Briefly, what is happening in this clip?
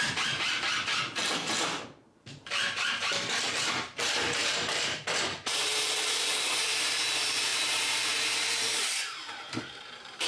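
Power tools at work on timber: a cordless driver sinking screws in rapid rattling stretches, alternating with stretches of a steady motor whine that wavers in pitch.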